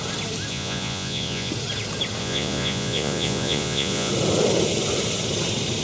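A bird calls a quick run of about ten short, high, downward-slurred notes, roughly three a second, over a steady low outdoor rumble. A brief swell of low noise comes about four and a half seconds in.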